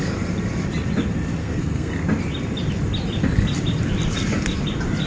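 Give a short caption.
Rural outdoor ambience: a steady low background rumble with scattered bird chirps and calls, a faint steady high insect hum, and a few dull knocks.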